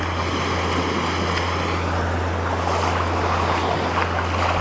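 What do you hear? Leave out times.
Waves washing across a shallow coral reef flat, with wind on the microphone: a steady rushing noise over a constant low rumble.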